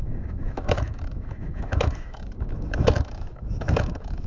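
Dirt bike rolling along a gravel track with its engine stalled: tyres crunching over loose dirt, with knocks and rattles from the bike about once a second and no engine note.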